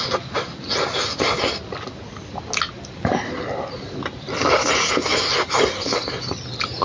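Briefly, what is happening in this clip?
A person chewing mouthfuls of rice and smoked pork eaten by hand, with irregular mouth noises and occasional sharp clicks.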